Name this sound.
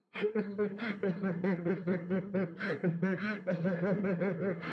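laughter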